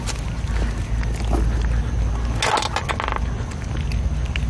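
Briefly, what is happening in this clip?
A group of cats eating cooked rice from a shared metal tray, with many small chewing and teeth-on-tray clicks.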